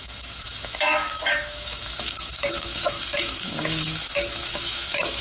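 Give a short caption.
Wooden spatula stirring sliced onions, green chilies and mustard seeds frying in oil in a stainless steel pot.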